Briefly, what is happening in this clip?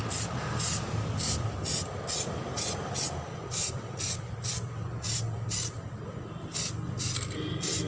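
Aerosol can of Samurai metallic silver spray paint hissing in quick, repeated bursts as it is sprayed onto an alloy wheel, over a steady low rumble.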